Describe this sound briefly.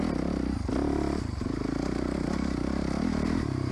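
Enduro dirt bike engine under way, revving up and down continuously as the rider works through the throttle and gears on a tight trail.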